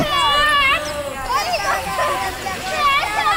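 Several high-pitched voices at once, some held in drawn-out calls with a wavering pitch.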